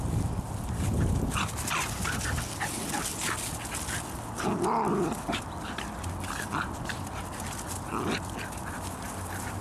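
Bedlington Terrier puppies and an adult play-wrestling, with short dog cries and scuffling sounds. The loudest cry comes about four and a half seconds in.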